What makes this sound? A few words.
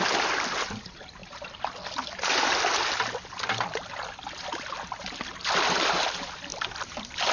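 water splashing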